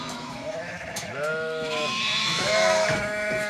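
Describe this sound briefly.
Sheep bleating, several separate calls one after another.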